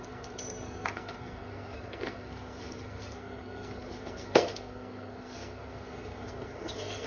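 Steady low kitchen hum while a heavy dry pan heats on the stove. A few light clicks break it, and a sharper knock comes about four and a half seconds in.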